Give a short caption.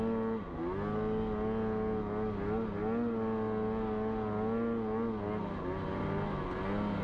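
Polaris SKS 146 snowmobile engine running under way, its pitch rising and falling with the throttle.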